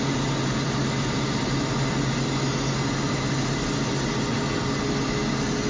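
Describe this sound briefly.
Steady cockpit noise of an aircraft in flight: a constant low engine drone with a few steady higher tones, under an even rush of air over the canopy. The sound does not change.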